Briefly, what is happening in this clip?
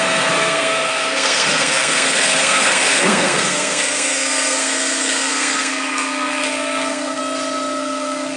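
Custom truck tire debeader running, its motor giving a steady whining hum as it pulls the steel bead wire out of a truck tire.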